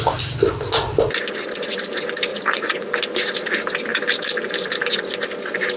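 A person chewing a biscuit-chunk chocolate bar close to the microphone. From about half a second in there is a quick, irregular run of small mouth clicks and crunches.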